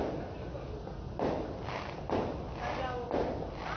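Four sharp explosive bangs, roughly a second apart, each trailing off in an echo.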